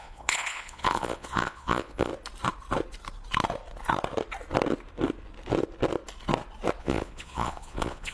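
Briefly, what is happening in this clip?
Discs of purple-dyed ice being bitten and chewed: a rapid, continuous run of sharp crunches and cracks.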